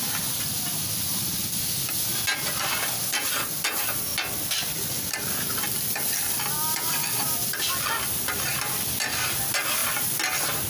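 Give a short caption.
Fish pieces in masala sizzling on a large flat metal griddle (tawa), with metal spatula blades striking and scraping the griddle in irregular clacks as the fish katakat is chopped and stirred.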